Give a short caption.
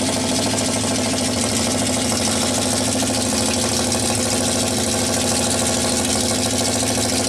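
Two drag race cars' engines idling with a loud, steady rumble at the starting line.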